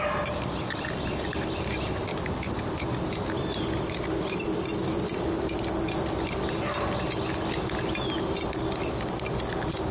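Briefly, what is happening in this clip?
Crickets trilling steadily and faintly in the background, with scattered soft clicks.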